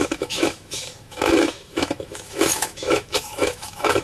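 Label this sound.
ice chewing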